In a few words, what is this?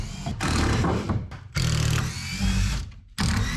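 impact driver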